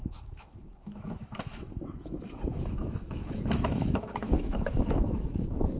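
A Hokkaido dog biting and pawing an empty plastic jug on dry grass, with scattered hollow plastic knocks and clicks and the rustle of grass. Wind rumbles on the microphone.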